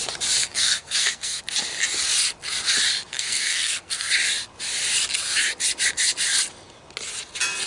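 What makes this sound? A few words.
sandpaper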